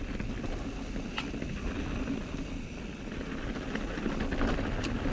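Mountain bike rolling fast down a dirt singletrack: a steady rumble of tyres and wind over the microphone, with scattered sharp ticks and rattles from stones and the bike.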